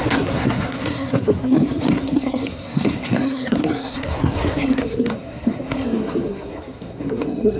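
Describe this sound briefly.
Pigeons cooing in a loft.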